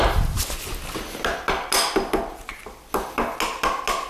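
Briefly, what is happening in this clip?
A soft-faced mallet with a wooden handle tapping a cast-iron shaft housing assembly into place on a surface grinder's saddle, in a series of irregular taps. The tapping drives a stiff-fitting part home.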